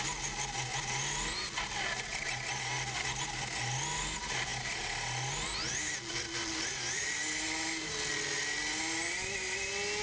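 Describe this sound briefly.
Radio-controlled car's motor, heard from a camera mounted on the car, repeatedly rising and falling in pitch with the throttle over a steady loud rushing noise.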